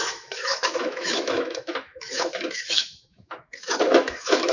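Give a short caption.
Metal spatula scraping and stirring a dry, crumbly flour-and-ghee mixture around an aluminium kadhai as the halwa flour is roasted.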